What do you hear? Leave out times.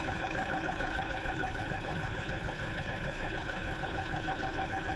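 Forklift engine running at a steady idle, its pitch and loudness unchanging.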